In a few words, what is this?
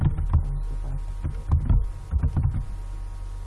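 computer keyboard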